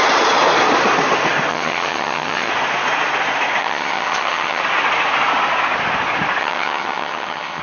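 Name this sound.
steam train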